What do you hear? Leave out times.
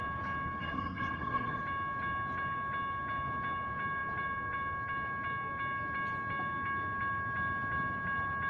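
Two General Signals Type 1 crossing bells ringing continuously, each at its own pitch, over the rumble of a BNSF double-stack intermodal train rolling past.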